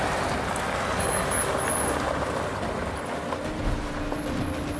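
Off-road 4x4 vehicle driving on a gravel track: the engine runs under the noise of tyres on loose stones, getting louder about four seconds in.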